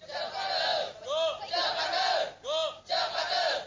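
A group of young voices shouting a cheer in unison, in about six loud bursts with short breaks between them.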